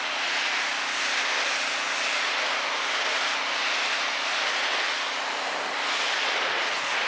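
Briggs & Stratton S1800 electric pressure washer running, its high-pressure water jet hissing against vinyl siding over a steady hum from the electric motor and pump. The hiss swells and fades a little as the wand sweeps across the wall.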